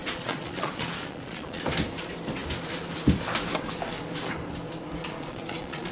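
Basset hound moving about at close quarters on a tile floor: a steady run of clicks, taps and scuffles, with one sharp knock about three seconds in.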